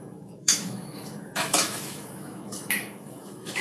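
A metal spoon clinking against the pan and a glass bowl while thick custard is spooned out, a few sharp taps about a second apart.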